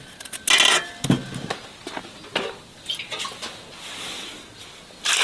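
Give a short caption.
Cut potato pieces dropped into an aluminium pot, landing with a series of separate knocks.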